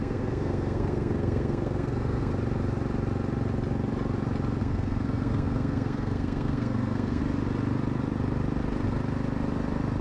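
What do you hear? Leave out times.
Kawasaki KLR 650's single-cylinder four-stroke engine running under way on a gravel road, heard from on the bike.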